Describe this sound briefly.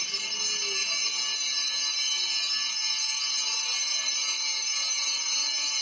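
Altar bells rung continuously: a dense, high ringing that starts suddenly and holds at an even level. It marks the elevation at the consecration.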